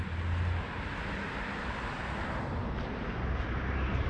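Steady rushing traffic noise from a nearby road, swelling a little toward the middle and easing off.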